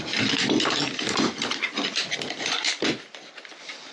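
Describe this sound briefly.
Folding camp chair being assembled: its metal frame poles clicking and clattering as they are snapped into place.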